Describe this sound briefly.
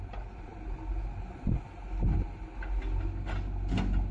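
Diesel engine of heavy earth-moving machinery running, with scattered knocks and clatter in the first part.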